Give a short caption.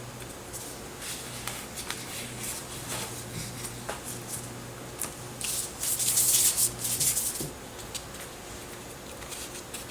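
Disposable plastic gloves rustling and rubbing as hands roll marshmallow-coated dates in milk powder, in short irregular bursts with a few soft taps, over a low steady hum.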